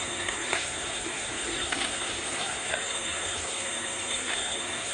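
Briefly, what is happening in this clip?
Steady outdoor insect drone with a thin, high, unbroken whine, and a few brief faint chirps scattered through it.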